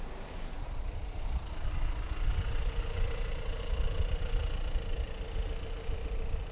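A car passing close by at low speed, its steady hum strongest in the middle.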